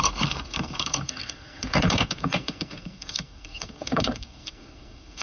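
Foam mounting tape being pulled off its roll and handled, giving irregular crackling peels and clicks. The loudest is a short rip about one and a half seconds in, with smaller peels later.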